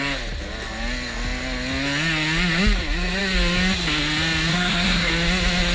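Dirt bike engine running hard under throttle, its pitch rising and dipping around a half and two and a half seconds in, then holding steady, with wind rushing over the helmet microphone.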